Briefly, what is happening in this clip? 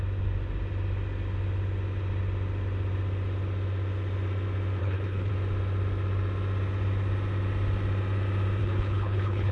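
Fiat 1500 tractor's engine running steadily under load while pulling a four-furrow plough through the soil.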